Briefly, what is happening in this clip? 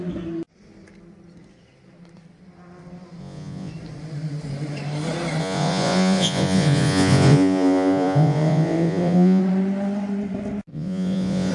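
Rally cars passing at speed, one after another, engines revving hard.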